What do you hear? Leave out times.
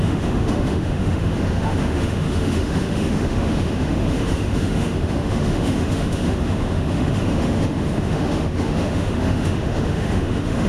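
New York subway train running across the steel Manhattan Bridge, heard from aboard: a steady, even rumble of wheels on the rails that does not let up.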